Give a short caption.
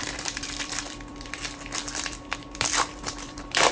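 Crinkling and sharp snaps of foil-wrapped trading-card packs being handled and stacked, scattered irregularly, over a steady faint hum.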